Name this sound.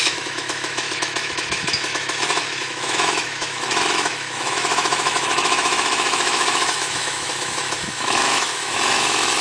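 helicopter engine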